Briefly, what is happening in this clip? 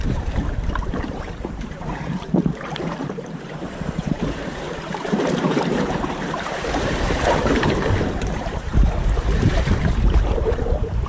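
Sea water sloshing and splashing against the stern of a small boat, with gusts of wind buffeting the microphone.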